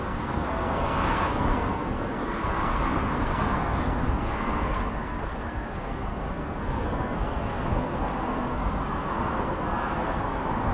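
City street traffic noise, a steady rumble and hiss of vehicles going by.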